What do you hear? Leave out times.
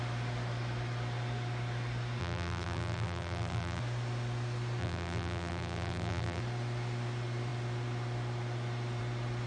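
Steady drone of running power-plant machinery in a turbine hall around a turbine-generator set. A constant low hum carries a few fainter steady tones above it that come and go, over an even hiss.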